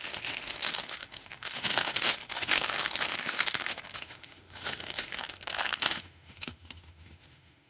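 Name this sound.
plastic packaging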